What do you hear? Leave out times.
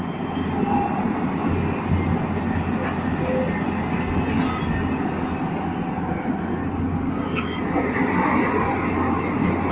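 Tata Hitachi EX210LC hydraulic excavator working in power mode: its diesel engine and hydraulics run with a steady heavy rumble as it digs and loads a tipper truck.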